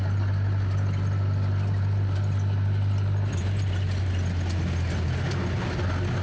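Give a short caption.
A passenger jeepney's diesel engine running steadily under way, heard from inside the open-sided passenger cabin, with a loud low hum and road and traffic noise.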